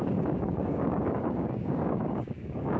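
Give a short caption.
Wind blowing on the microphone, loud and continuous, with a couple of brief dips.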